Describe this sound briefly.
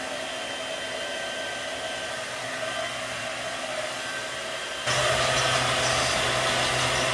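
Hair dryer with a diffuser attachment running steadily while drying curly hair.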